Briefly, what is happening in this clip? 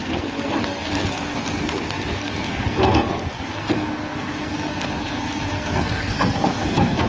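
Case 9030B hydraulic excavator running and working its boom, arm and bucket: a steady diesel engine note with a whine that comes and goes as the hydraulics are used, and a few sharp clanks from the arm and bucket.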